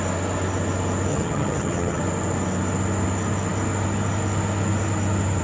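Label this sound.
truck engine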